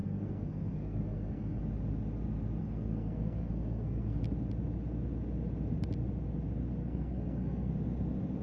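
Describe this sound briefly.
Truck's diesel engine running on the move, heard from inside the cab: a steady drone whose engine tones shift up and down in pitch as the revs change.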